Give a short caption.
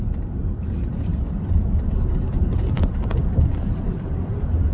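Steady low road and engine rumble heard from inside a moving car.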